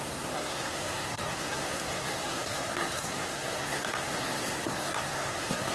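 Steady hiss of heavy rain, with a handful of short sharp clicks in the second half as cubes of paneer are dropped into the pan of spinach gravy.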